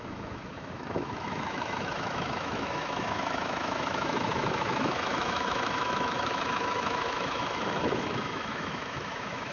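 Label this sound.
van engine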